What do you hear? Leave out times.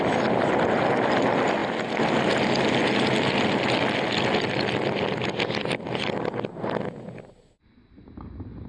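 Hundreds of wooden one-notch Lincoln Logs toppling and clattering onto a table as a log pyramid collapses: a dense, continuous wooden rattle.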